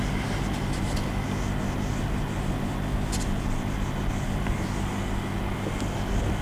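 A felt duster wiping a whiteboard in faint, soft swishes, over a steady low hum of room noise.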